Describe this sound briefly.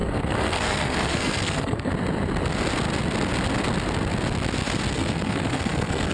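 Loud, steady rush of wind and aircraft engine noise through the open door of a jump plane in flight.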